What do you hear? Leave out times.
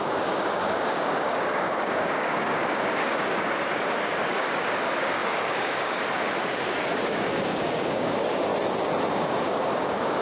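Surf breaking on a sandy beach: a steady wash of waves that swells a little and eases.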